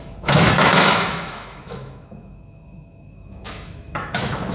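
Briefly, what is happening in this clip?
Foosball table in play: sharp knocks and clacks as the plastic players strike the ball and the steel rods slide and bang against the frame. The hits come in quick clusters.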